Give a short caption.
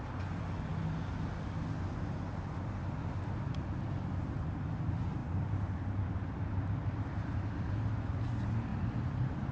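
Approaching loaded coal train: a low diesel locomotive rumble grows steadily louder.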